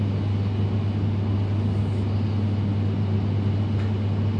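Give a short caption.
A steady low hum with a fainter higher overtone, unchanging throughout, with nothing else standing out above it.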